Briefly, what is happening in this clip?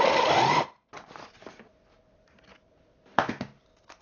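Kitchen food-preparation handling noises. First comes a run of crisp crackling clicks and taps.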